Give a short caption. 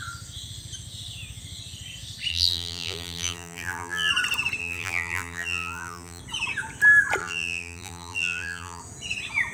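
Several birds calling.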